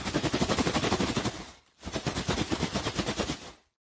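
A plastic bag of fried starch toothpick snacks being shaken hard, crinkling and rattling in quick, even pulses. It comes in two bursts with a brief break just before two seconds, and cuts off near the end.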